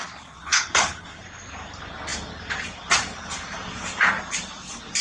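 Irregular soft clicks and wet smacks, about a dozen, from long-tailed macaques lip-smacking and picking through fur while grooming, loudest just after half a second in and in the last two seconds.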